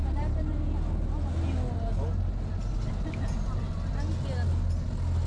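Low, steady rumble of an open-sided shuttle vehicle riding with passengers aboard, with voices and a laugh near the end.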